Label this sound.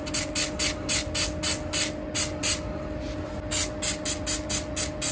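spray can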